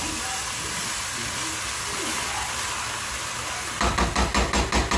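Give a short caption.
Ground venison and potatoes sizzling in a pot on a gas burner while being stirred with a wooden spoon.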